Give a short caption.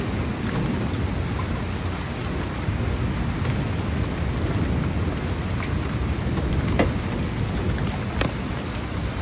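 Rain falling steadily during a thunderstorm, with thunder rumbling low underneath.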